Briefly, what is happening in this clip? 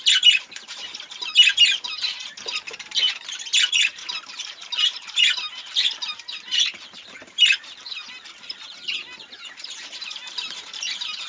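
Pekin bantam chicks peeping in short high calls, with rustling and clicking as they scratch and peck in a tray of chick crumb.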